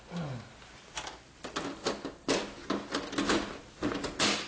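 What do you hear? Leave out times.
A desktop computer's case and its windowed side panel being handled and fitted back on: a run of clicks, knocks and scrapes.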